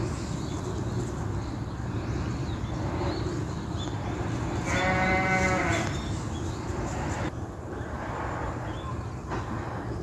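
An animal bleats once: a single wavering call, a little over a second long, about four and a half seconds in, over a steady low background rumble.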